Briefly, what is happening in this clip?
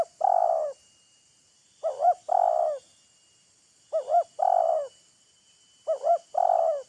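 Spotted dove cooing.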